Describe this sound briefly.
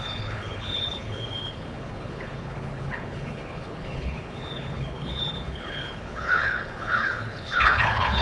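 Wild turkey gobbling.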